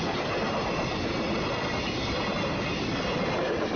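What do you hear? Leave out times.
A level-crossing warning bell rings in a steady repeating beat.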